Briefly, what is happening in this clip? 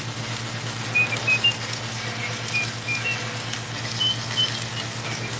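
Submerged arc welding tractor at work on a long seam.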